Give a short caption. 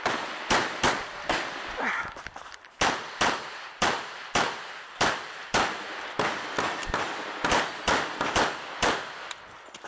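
Rapid pistol fire from a .45 ACP 1911 single-stack pistol shooting a practical-shooting stage, the shots mostly in quick pairs with a few short gaps between strings.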